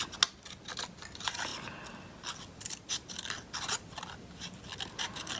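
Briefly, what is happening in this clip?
Small scissors snipping through a strip of thin paper in many short, quick cuts, cutting out a zigzag edge.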